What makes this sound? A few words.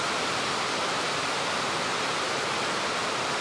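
rain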